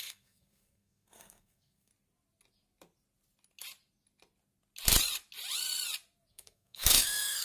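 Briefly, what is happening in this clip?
Handheld electric drill-driver spinning out the bolts of a Yamaha Vega ZR engine's side cover, in about a dozen short whirring bursts.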